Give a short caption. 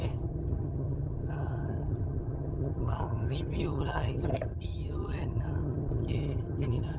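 A man talking on and off in Malay inside a moving car, over the steady low rumble of engine and road noise in the cabin.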